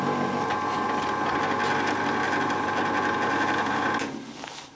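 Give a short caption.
Bench drill press motor running steadily while a spot drill bit cuts into a metal plate held in a jig, with a few light scraping clicks from the cut.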